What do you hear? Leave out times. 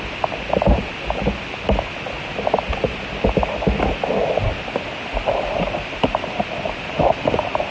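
Cardboard Topps Chrome blaster boxes being handled and opened, with foil card packs rustling and many light taps and clicks as the packs are pulled out.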